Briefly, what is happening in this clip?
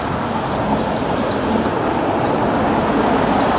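Street traffic noise: a steady rumble and hiss of passing road vehicles.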